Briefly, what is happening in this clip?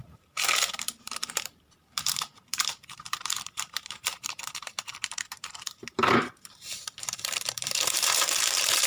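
Foil seasoning sachets from an instant noodle pack crinkling as they are handled and torn open.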